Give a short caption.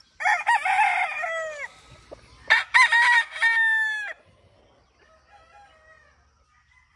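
Several Kelso gamefowl roosters crowing in turn, about five crows, two of them loud and near and the others fainter.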